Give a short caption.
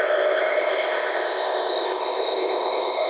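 Tamiya Scania R620 radio-controlled truck pulling its box trailer on asphalt, giving a steady mechanical running noise.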